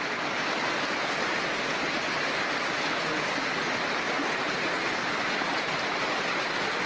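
Fast-flowing river water rushing steadily through and around a bamboo fish trap, foaming where it pours through the slats.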